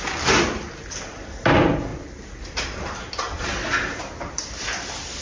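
Straw broom brushing dust off a plaster wall, with several knocks and bumps. A sharp knock about a second in is the loudest.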